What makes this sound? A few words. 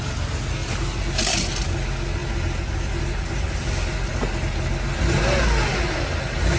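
car engine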